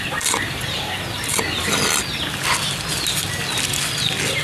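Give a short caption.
Birds chirping over a steady background, with three sharp knocks of a steel cleaver on a wooden cutting board.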